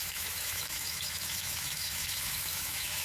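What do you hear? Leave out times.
A few light clicks and knocks.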